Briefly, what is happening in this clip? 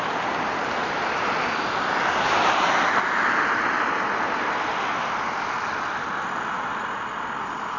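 Passing road traffic.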